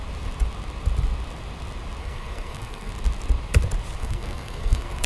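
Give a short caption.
Computer keyboard and mouse clicking now and then.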